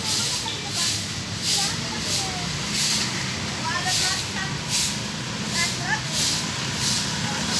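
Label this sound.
broom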